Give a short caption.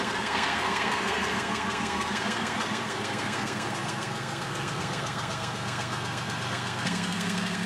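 Diesel engine of a Lima Model 65-T shovel's four-axle truck carrier, a Cummins 220, running steadily as the carrier drives slowly.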